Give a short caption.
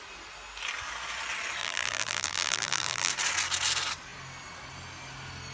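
Foam gun squeezing a bead of CT 84 polyurethane foam adhesive out of an aerosol can, heard as a crackling hiss.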